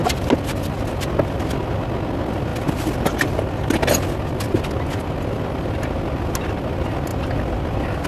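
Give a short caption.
Scattered metal clinks and knocks from hands working a metal lathe's chuck and tool post, over a steady low hum.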